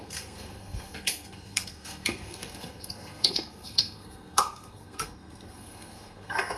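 Kitchen items being handled: scattered light clicks and taps, with a short clatter near the end.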